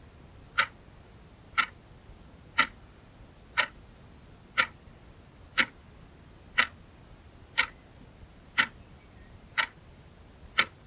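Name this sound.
clock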